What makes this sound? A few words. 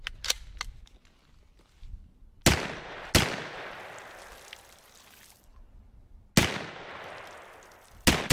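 rifle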